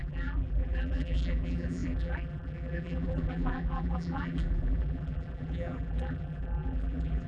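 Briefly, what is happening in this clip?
Minibus engine and road noise heard from inside the moving vehicle, a steady low hum, with voices talking at times over it.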